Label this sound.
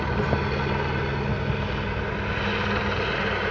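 engine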